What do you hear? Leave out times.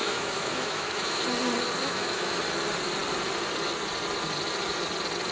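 Honeybees buzzing at a hive entrance: a faint, steady hum of many bees, with short louder buzzes now and then as single bees pass close.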